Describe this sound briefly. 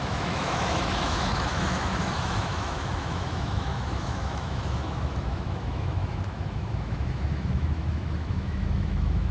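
Wind buffeting the microphone with a steady low rumble.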